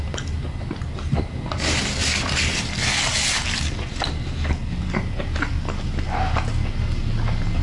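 A person chewing a mouthful of pizza, faint and close: soft wet clicks, with a denser crunching stretch, likely the crust, from about two to four seconds in.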